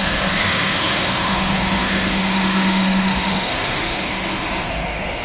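Steady machine noise with a strong hiss over a low, even hum, a little louder in the first half.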